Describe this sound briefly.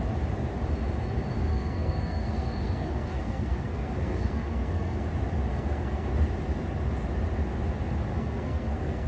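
Steady low rumble of a passenger train running along the line, heard from inside the carriage.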